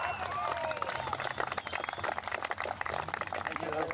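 Crowd clapping steadily, with voices calling out over the applause.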